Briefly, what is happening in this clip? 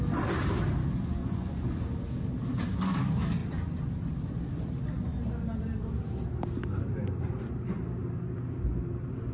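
Submersible hydraulic pump motor of an MEI hydraulic elevator running with a steady hum as the car rises.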